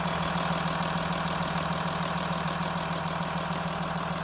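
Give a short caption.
Blue Bird Vision school bus's diesel engine idling steadily, heard close to the engine bay.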